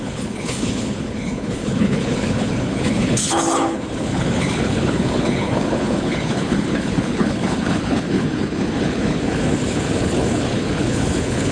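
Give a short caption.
Freight train passing.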